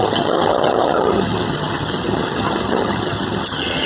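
Low room tone with a faint rustle in the first second or so, and one short sharp click near the end.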